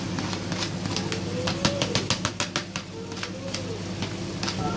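Wet chopped spinach tipped from a plastic colander into a hot oiled frying pan with shrimp and onions: a faint sizzle with a quick run of crackles and taps, densest a couple of seconds in. A faint low tone rises and falls about three times underneath.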